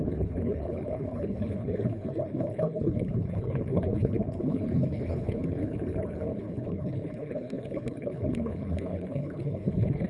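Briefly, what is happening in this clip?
Underwater sound of scuba divers' exhaled air bubbling from their regulators, heard as a steady muffled gurgling rumble through a waterproof camera housing.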